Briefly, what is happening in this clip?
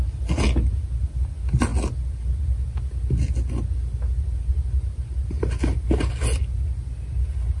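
Siamese cat tearing and biting a paper towel: irregular short ripping and rustling sounds of paper, some in quick clusters, over a steady low hum.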